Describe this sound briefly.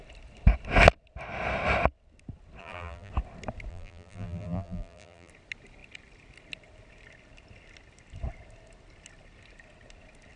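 Underwater sound picked up by a camera held below the surface while snorkeling.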